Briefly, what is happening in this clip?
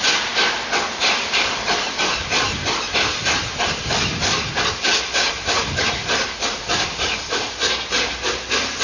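Steam locomotive 60019 'Bittern', an LNER A4 three-cylinder Pacific, working hard as it pulls away with its train: a fast, even chuffing of exhaust beats over a steady steam hiss, the beats quickening slightly as it gathers speed.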